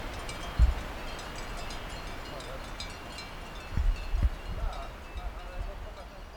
Zakopane, Pod Reglami touristic trail - sheep bells
a flock of sheep grazing, playing their bells, shepherd calling to them, tourists passing by
16 September 2011, ~13:00